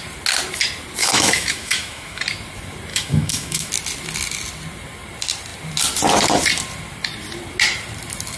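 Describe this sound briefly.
A snap-off utility knife blade carving into a glitter-coated bar of Lux soap: irregular crisp cracks, crunches and scrapes as the blade slices and the brittle coating breaks away, with denser crackling runs at times.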